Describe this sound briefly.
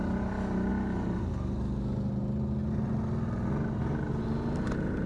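ATV engine running steadily under way on the trail, its pitch rising and falling a little with the throttle.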